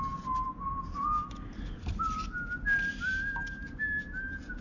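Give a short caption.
A person whistling a tune, the notes stepping up and down in short phrases, over scattered light clicks and knocks of handling tools and parts.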